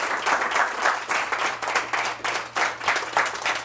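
Audience applauding, starting abruptly a moment in and continuing steadily, with a faint low hum underneath.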